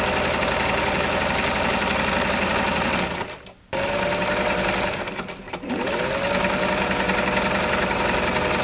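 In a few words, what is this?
sewing machine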